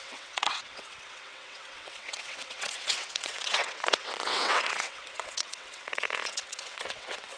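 Handling noise close to the microphone: a baseball shoe being turned over and rubbed by hand, giving irregular rustling and scraping, with a quick run of clicks a little past the middle.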